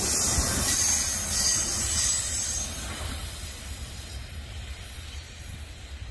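Tail end of a double-stack intermodal freight train passing and rolling away: steel wheels running on the rails with a few faint high wheel squeals, the sound fading over the last couple of seconds as the train recedes.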